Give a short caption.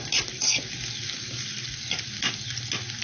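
Metal spoon scraping and tapping against a metal wok with sharp irregular clicks as chopped garlic and onion are stirred, sautéing in hot oil with a faint sizzle underneath.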